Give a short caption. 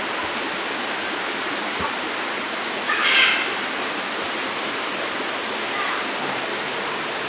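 Rainforest ambience.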